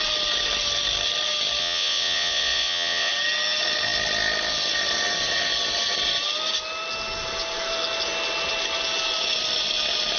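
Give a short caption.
Cordless Ridgid angle grinder with a diamond blade cutting a notch in a thin veneer stacked-stone panel.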